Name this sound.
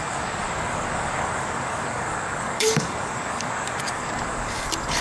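crossbow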